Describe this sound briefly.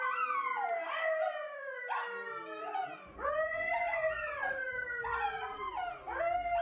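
A yellow Labrador and a brown poodle howling along with a man.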